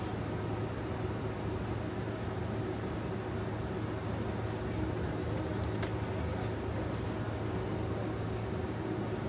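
Steady supermarket background hum, the low drone of store machinery such as chiller cabinets and ventilation, with a faint wash of shop noise. A single short click about five and a half seconds in.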